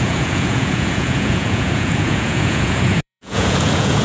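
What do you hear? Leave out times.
Water rushing through the open sluice gates of a river weir and churning over the rocks below: a steady noise of white water.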